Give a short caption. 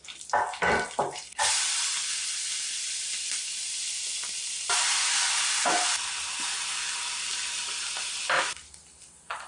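Tempering in hot oil in a stainless steel pan: clinks and taps as spice jars are handled and seeds are poured in.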